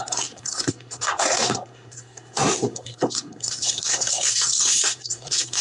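Hands handling a boxed trading-card pack, with a few short scrapes and snaps. Near the end a foil card wrapper is torn open, giving about a second of crinkling.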